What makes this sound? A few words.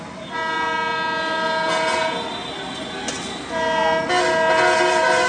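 train horn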